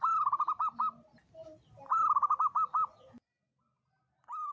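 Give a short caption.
Zebra dove (perkutut) cooing.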